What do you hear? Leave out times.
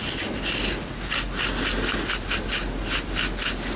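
Wooden comb teeth and long acrylic nails scratching through hair and along the scalp at a parting.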